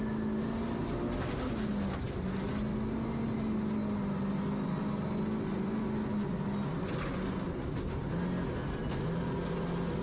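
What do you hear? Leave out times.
Volvo 240 Group H rally car's engine at full throttle, heard from inside the cabin, its note falling and climbing again several times at gear changes and lifts. Occasional sharp knocks come from the gravel road.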